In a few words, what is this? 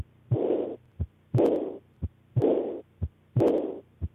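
heartbeat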